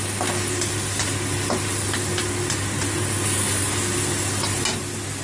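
Chopped onion sizzling in oil in a wok while a spatula clicks and scrapes against the pan two or three times a second, pausing, then knocking twice more, the second knock the loudest, over a steady low hum.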